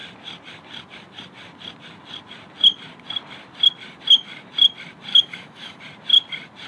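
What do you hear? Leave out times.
Bow drill fire-lighting.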